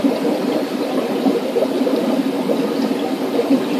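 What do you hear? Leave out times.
Steady bubbling and trickling of aquarium water from air-driven sponge filters running in the tanks.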